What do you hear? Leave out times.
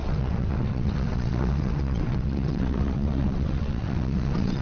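Wind buffeting the microphone over rushing water along the hull of a sailboat heeled and driving through waves, with scattered clicks and knocks from deck gear.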